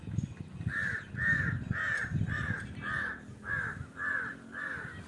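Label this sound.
crow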